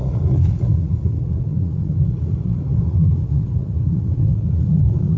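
Steady low rumble of a car's engine and tyres on the road, heard from inside the cabin.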